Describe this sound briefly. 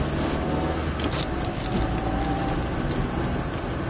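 Car engine and road noise heard from inside the cabin, the engine note rising and falling as the car speeds up and slows.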